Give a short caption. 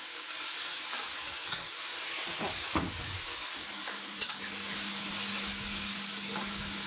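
Ground chili spice paste sizzling steadily as it fries in oil in a wok. A metal spatula stirs it, scraping the pan with occasional sharp clicks.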